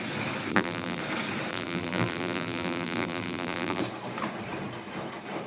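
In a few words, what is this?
washing machine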